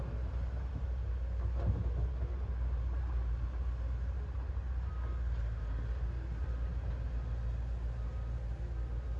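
Diesel engines of hydraulic crawler excavators running steadily under digging load, a constant low rumble, with a few knocks of the bucket against soil and stones, one about one and a half seconds in.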